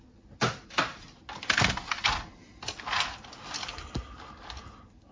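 Light clicks and knocks of the Amstrad CPC464's plastic case and keyboard being handled on the bench, a few irregular taps over several seconds.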